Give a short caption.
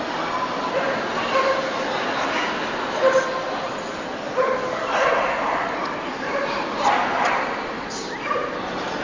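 Small dogs yapping and barking again and again over the steady chatter of a crowd.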